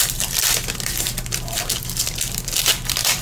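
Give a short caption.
Foil trading-card pack wrappers crinkling and tearing as packs are opened and the cards handled, in irregular crackles, with a few dull thumps.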